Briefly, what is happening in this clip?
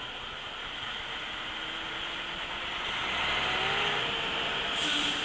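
Road noise inside a moving truck's cab on a wet highway.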